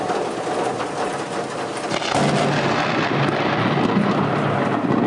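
Thunderstorm: a steady hiss of heavy rain, with a rumble of thunder swelling about two seconds in.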